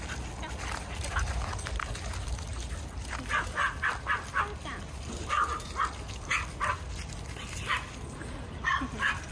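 Small dogs yipping in quick short bursts, a run of them about three to seven seconds in and a few more near the end, while they crowd and jump up on a person.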